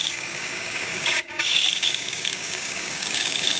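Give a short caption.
Water from a garden hose rushing through the fill inlet into a Winnebago Micro Minnie travel trailer's fresh-water tank.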